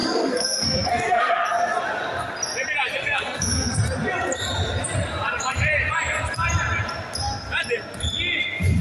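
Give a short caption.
Basketball being dribbled on a wooden gym floor.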